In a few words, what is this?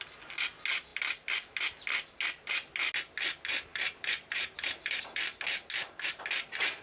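hand file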